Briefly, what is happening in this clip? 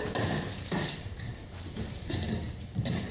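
Empty plastic water bottle being pawed, mouthed and shoved across a hardwood floor by a French bulldog puppy: irregular crackling, clattering bursts.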